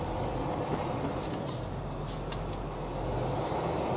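Peterbilt semi-truck's diesel engine running, heard from inside the cab as the truck pulls away slowly, growing a little louder. A few short clicks sound about two and a half seconds in.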